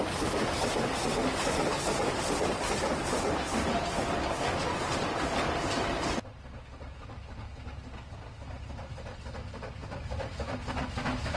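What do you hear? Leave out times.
Narrow-gauge steam train of loaded clay wagons passing.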